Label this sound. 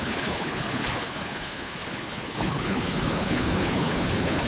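ocean waves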